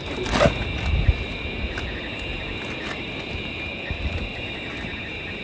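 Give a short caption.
Steady, high insect chorus buzzing without a break.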